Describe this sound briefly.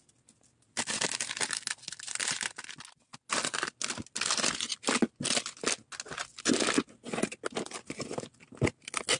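Plastic packaging bags and bubble wrap crinkling and rustling in the hands, with sharp tearing sounds and small taps and clicks in irregular bursts.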